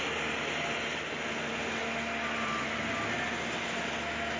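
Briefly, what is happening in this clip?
Harsco maintenance-of-way track machines rolling past with their diesel engines running, a steady hum under it all.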